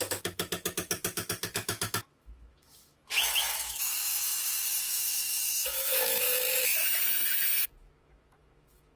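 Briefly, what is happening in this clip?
Rust being scrubbed off a steel SVT-40 trigger guard.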